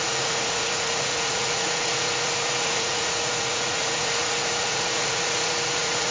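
GMP SG-1000/400 hydraulic surface grinder running steadily: a constant whine over an even rush of machine noise.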